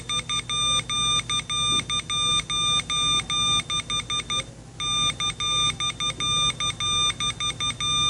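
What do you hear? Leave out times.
Arduino-driven piezo buzzer beeping out Morse code, damped by a finger pressed on its diaphragm: short and long beeps of one steady pitch, with longer pauses between words, at roughly 10 to 15 words per minute.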